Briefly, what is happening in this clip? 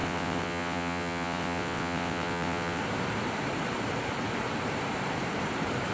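Creek water pouring over a wide, stepped rock-ledge waterfall and rushing through the whitewater below, a steady, even rush.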